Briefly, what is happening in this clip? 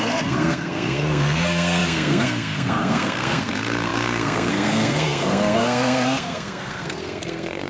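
Off-road enduro motorcycles riding past on a dirt course, their engines revving up and dropping back again and again as the riders accelerate and shift gears.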